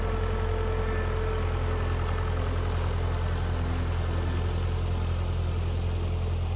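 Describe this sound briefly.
Tractor engine running steadily at a constant speed while pulling a landscape rake across the lawn.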